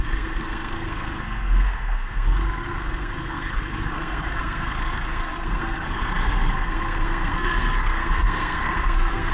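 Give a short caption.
Go-kart running on track: a steady motor whine that rises and falls a little with speed, heavy wind rumble on the microphone, and short high squeals and clatter now and then.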